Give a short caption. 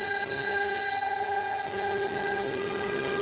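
Water-cooled spindle of a mini CNC router running at speed with a steady high-pitched whine, its engraving bit cutting into a wooden cylinder turning on the rotary axis, with a hissing noise of the cut.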